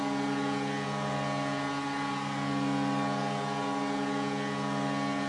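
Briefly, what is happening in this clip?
Vancouver Canucks' arena win horn: a loud air-horn blast sounding several notes at once, held steadily without a break.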